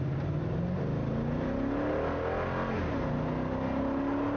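The 5.7-liter V8 of a 2020 Toyota Sequoia TRD Pro, heard from inside the cabin, under hard acceleration. The engine note rises for about three seconds, drops suddenly as the six-speed automatic upshifts, then starts rising again.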